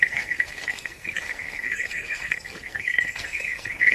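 A chorus of forest insects chirring steadily in one high-pitched, finely pulsing tone, with a few faint clicks.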